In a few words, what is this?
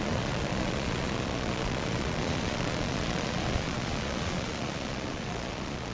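ocean surf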